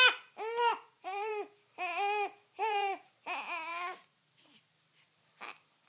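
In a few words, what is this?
baby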